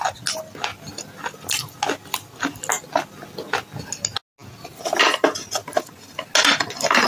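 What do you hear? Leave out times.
Close-miked chewing of red shale stone chips.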